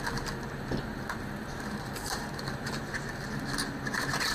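Cardboard action-figure box being pulled open by hand: irregular clicks and snaps of the card and its flaps, with a sharp snap a little past two seconds in and a quick run of them near the end.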